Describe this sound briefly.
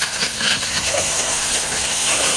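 Water running and trickling steadily, from the stream that pours through the chute and turns a small wooden watermill.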